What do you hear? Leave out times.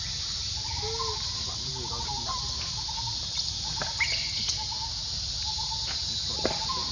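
Steady high-pitched chorus of insects.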